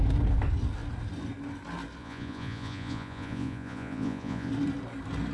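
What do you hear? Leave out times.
Battery-powered TrackMaster Diesel toy train. It opens with the loud tail of the burst as the tunnel's rock pieces are blasted off and clatter away.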